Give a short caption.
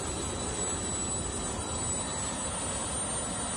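Three small turbojet engines running together at a steady setting: a constant rush of jet noise with thin, high-pitched whining tones held steady above it.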